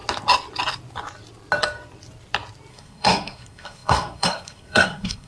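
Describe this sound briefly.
A metal spoon stirring a thick yogurt-and-spice paste in a glass bowl, clinking and scraping against the glass in quick, irregular ticks.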